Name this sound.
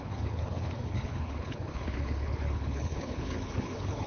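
traffic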